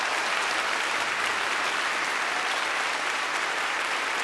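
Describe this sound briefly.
Audience applauding steadily after an orchestral performance.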